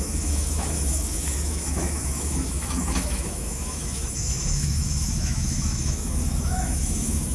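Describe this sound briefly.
Gas welding torch burning steadily as aluminium filler rod is melted into the crack in an aluminium motorcycle oil sump: a steady low rushing noise.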